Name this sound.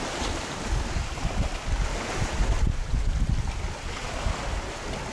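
wind and waves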